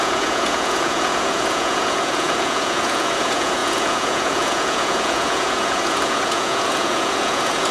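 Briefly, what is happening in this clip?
Steady mechanical running noise with a constant hum and no breaks, the sound of a film projector running while silent footage plays.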